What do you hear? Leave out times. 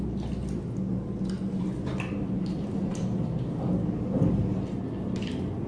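Close eating sounds: wet chewing, lip smacks and the squish of rice and curry mixed by hand, heard as many short scattered clicks.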